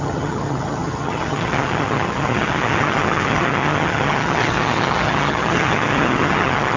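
An OPV54 Flamant-class patrol vessel under way, its engines giving a steady low drone, mixed with the rush of water from its bow wave and wind on the microphone. The rushing grows louder about a second in.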